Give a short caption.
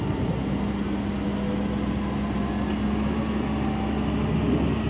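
Diesel engine of a Doosan DX140W wheeled excavator running steadily as the machine, riding on its rail guide wheels, travels along railway track, getting gradually louder.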